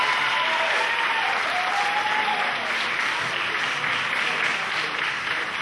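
Audience applauding, with a few voices cheering over the clapping in the first two seconds or so.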